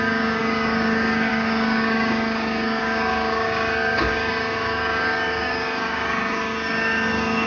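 Hydraulic baler's power unit, an electric motor and pump, running with a steady hum, with one light click about four seconds in.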